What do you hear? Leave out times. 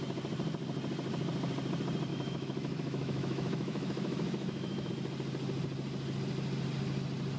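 Helicopter heard from inside the cabin on approach to a glacier landing: a loud, steady low drone, with a thin high whine that wavers above it.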